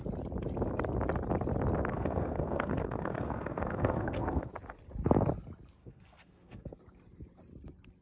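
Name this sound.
wind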